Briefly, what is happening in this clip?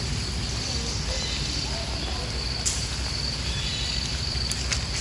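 Outdoor ambience of a steady, high-pitched insect drone over a low rumble, with a few faint, short, arching chirp calls and the odd light click.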